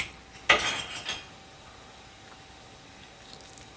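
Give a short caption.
Clicks and knocks of slime and small plastic slime cups being handled in a clear glass dish.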